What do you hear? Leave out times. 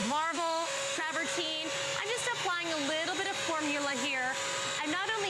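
Bissell CrossWave multi-surface wet/dry vacuum running, its motor giving a steady whine.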